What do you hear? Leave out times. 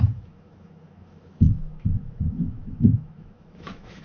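Small greased reel parts handled on a work mat.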